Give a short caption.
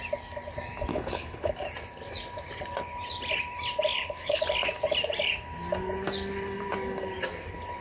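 Many ducklings peeping, faint.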